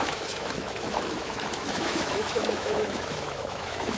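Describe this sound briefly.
Shallow muddy pond water splashing and sloshing as people wade and drag a net through it, with faint voices.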